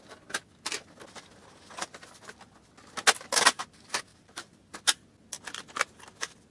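Irregular plastic clicks and clacks from the casing and inner parts of a Samsung SF-341P inkjet fax machine being taken apart by hand, with the loudest cluster of knocks about three seconds in.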